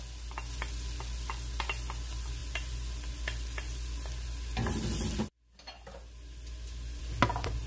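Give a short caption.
Chopped red onion dropped into hot oil in a stainless steel pot, sizzling as it sautés, while a wooden spoon stirs it with many small taps and scrapes against the metal.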